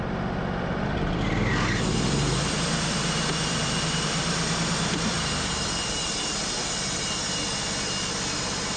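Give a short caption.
Wood-Mizer LT35 HD sawmill's Kohler engine running steadily.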